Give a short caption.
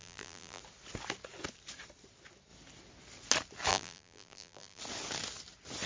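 Thin plastic packaging bag crinkling as a photo card binder is slid out of it: a few separate sharp crackles.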